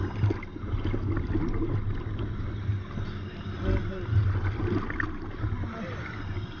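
Water sloshing and bubbling around a diver going into the water, close up, over a low, uneven rumble.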